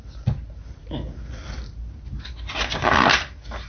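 A picture book's page being turned: one papery swish about three seconds in.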